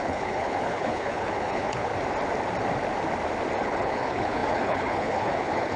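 Shallow river riffle: water rushing steadily over rocks, with a single faint tick about one and a half seconds in.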